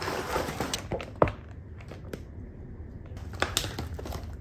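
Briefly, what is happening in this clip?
Plastic food packaging crinkling in irregular bursts with short pauses, as film-wrapped meat packs, bags of mince and a plastic strawberry punnet are handled.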